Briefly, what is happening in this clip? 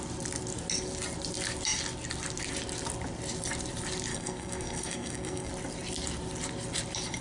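Chopsticks stirring a thick sesame and peanut paste in a ceramic bowl, with quick irregular clicks as they tap and scrape the bowl's sides.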